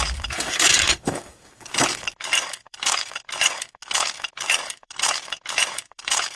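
A noisy rush that swells to a loud peak and cuts off about a second in. It is followed by about a dozen short, gritty scraping strokes, roughly two a second, as of a hand tool being worked hard.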